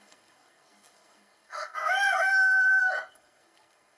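A rooster crowing once: a loud crow of about a second and a half that rises through a few short notes into one long held note.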